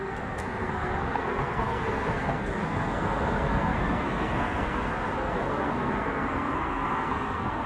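A car driving past: its tyre and engine noise swells to a peak about halfway and then fades.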